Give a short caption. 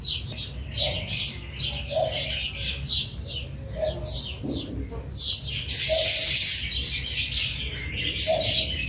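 Small birds chirping: a steady stream of short, high chirps.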